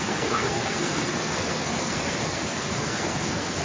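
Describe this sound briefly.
Steady, even rushing noise.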